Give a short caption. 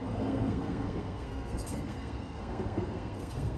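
Steady low rumble of the Cassiopeia sleeper train running, heard from inside a passenger car.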